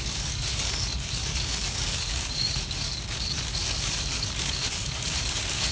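Steady low rumble of a car at highway speed heard from inside the cabin, with the hiss of rain and tyres on wet pavement over it.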